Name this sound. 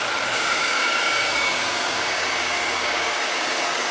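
hair dryer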